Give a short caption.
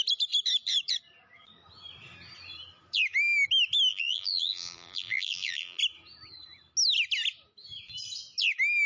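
Caged oriental magpie-robin singing.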